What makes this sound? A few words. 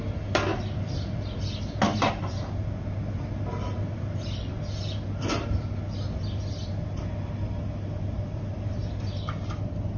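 metal dishes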